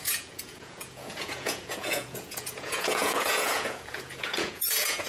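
Antique silver cutlery clinking together while hands rummage through brown wrapping paper in a cardboard box; the paper rustling is loudest about three seconds in.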